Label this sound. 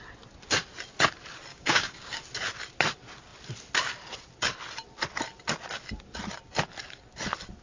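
scraping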